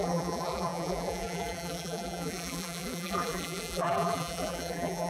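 Injection moulding machines with robotic take-out arms running: a steady hiss and hum, with a sharp clack about three and a half seconds in and a smaller one just before it.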